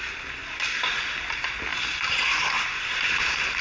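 Hockey skates scraping and carving on the ice, with a louder scrape about two and a half seconds in, and several sharp clicks of sticks and puck.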